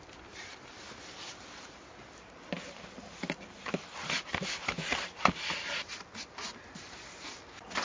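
Soft, scattered taps, rubs and rustles as flatbread is baked in a clay tanoor oven and handled by hand. They are busiest in the middle.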